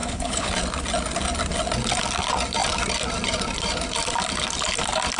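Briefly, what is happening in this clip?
A wire whisk stirring egg yolks, sugar and hot vanilla milk in a glass bowl, with liquid splashing and the whisk clicking steadily against the glass.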